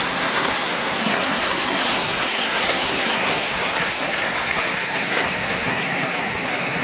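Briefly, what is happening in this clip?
Shallow mountain stream flowing over rocks, a steady, even rush of water.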